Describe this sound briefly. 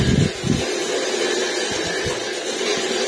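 A steady faint hiss of background room noise.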